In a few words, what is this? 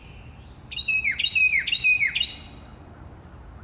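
parakeet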